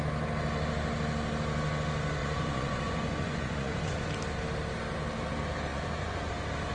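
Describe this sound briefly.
Sampo FR68 forwarder's diesel engine running steadily at low revs as the machine drives slowly and steers.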